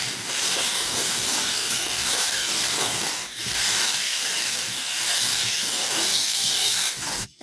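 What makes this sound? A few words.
robot motor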